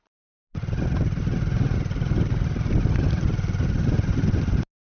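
Motorcycle engine running steadily with a rapid low firing pulse. It cuts in abruptly less than a second in and cuts off abruptly near the end.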